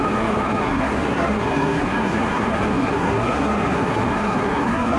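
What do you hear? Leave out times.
Meitetsu 3100 series electric train running at steady speed, heard from inside the car.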